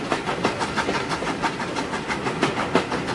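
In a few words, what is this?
background soundtrack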